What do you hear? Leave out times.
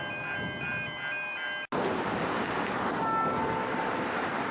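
Diesel freight locomotive horns, including a Pacific National 81 class, sounding about five short multi-note blasts in separate shots.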